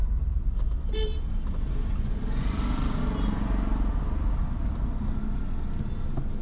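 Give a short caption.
Car driving slowly through street traffic, heard from inside the cabin as a steady low rumble. Short horn toots from the surrounding traffic and a few sharp clicks come through over it.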